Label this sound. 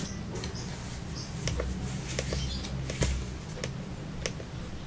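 clicks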